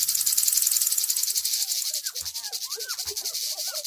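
Crickets chirping in a rapid, high pulsing trill, joined after about a second and a half by small rising-and-falling chirps, the whole slowly fading.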